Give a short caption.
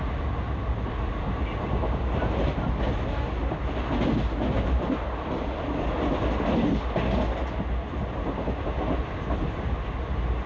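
ICF passenger coach running at speed, heard from inside: steady wheel-and-rail rumble and clatter.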